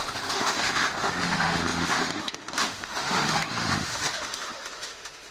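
Rally car engine running on a gravel stage amid road and tyre noise, with a sharp crash about two and a half seconds in as the car goes off the road.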